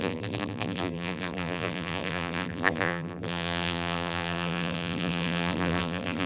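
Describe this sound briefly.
Small bristle brush scrubbing a foamy suede shampoo into wet suede leather, a steady scratchy rubbing with a few brief breaks.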